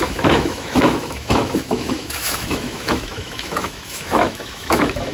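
Footsteps on dry leaf litter and bare ground, walking at an even pace of about two steps a second.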